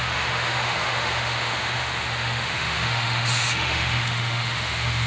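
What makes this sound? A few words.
hum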